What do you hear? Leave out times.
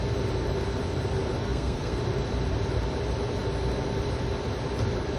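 Rubber-tyred Taipei Metro train running steadily along its guideway, heard from on board: an even rumble with a faint constant whine.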